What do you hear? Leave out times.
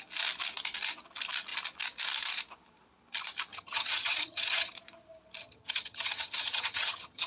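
X-Man Tornado V3 speedcube being turned fast by hand.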